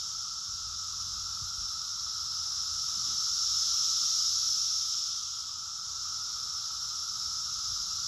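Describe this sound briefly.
Chorus of Brood X periodical cicadas (Magicicada): a steady, high-pitched massed drone that slowly swells and fades in loudness.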